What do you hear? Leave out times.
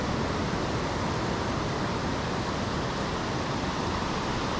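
Steady rush of ocean surf mixed with wind noise.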